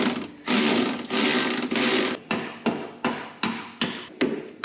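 Work with a hand-held power tool under a car's transmission: the tool runs for about two seconds, then comes a steady series of sharp knocks, about two and a half a second.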